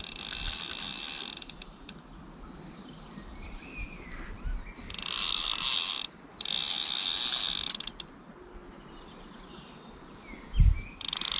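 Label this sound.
fishing reel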